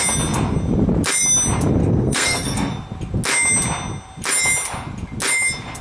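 Six shots from a Colt Officer's Model revolver in .22 LR, about one a second. Each is a sharp crack followed by a short metallic ring. Two faint clicks come near the end.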